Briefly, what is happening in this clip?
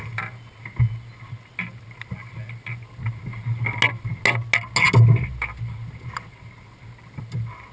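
Sharp knocks and clatter on a boat's deck and hull as an angler lands and handles a smallmouth bass, over a low steady hum.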